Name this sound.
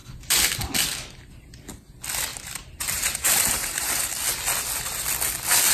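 rustling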